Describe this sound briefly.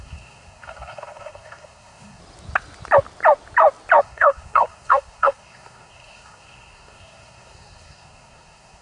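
Wild turkey yelping.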